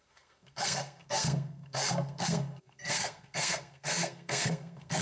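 Cordless drill driving screws into a wooden cabinet panel in short trigger bursts, about two a second, starting about half a second in.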